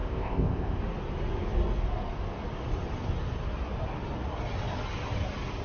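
Road traffic going by on a city street: vehicle engines and tyres in a steady low rumble, with a hiss that rises in the upper range about four and a half seconds in.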